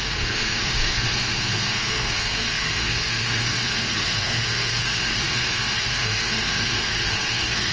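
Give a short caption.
Bathtub mixer tap running a thin, steady stream of water into a partly filled tub: a constant splashing hiss that never changes.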